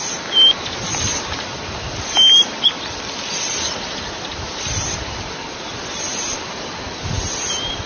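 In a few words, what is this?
insect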